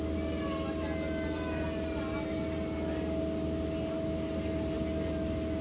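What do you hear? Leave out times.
Water taxi's engine running steadily under way: a constant hum with a steady tone in it and no change in level.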